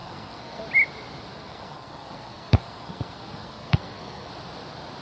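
Volleyball being struck by players' hands and forearms during a rally: two sharp slaps about a second apart, the first near the middle, with a couple of faint taps between them. A short, high chirp sounds about a second in.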